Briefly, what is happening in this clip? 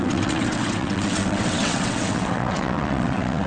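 Steady hum of vehicle engines and road traffic, with a low engine drone whose pitch shifts now and then.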